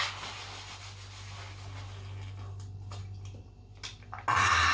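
A nose blow into a paper towel tails off in the first moment. About four and a half seconds in comes a sudden loud hiss as the cap of a plastic bottle of cola is twisted open and the gas escapes, fading over about a second.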